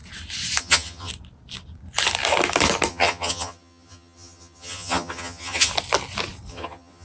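Crinkling and rustling of a phone's white protective wrap as it is unfolded and pulled off the phone, in three bursts with a few sharp crackles, loudest about two and a half seconds in.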